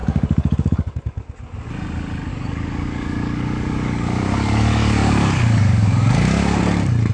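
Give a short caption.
Royal Enfield single-cylinder motorcycle engines being revved under throttle over loose gravel.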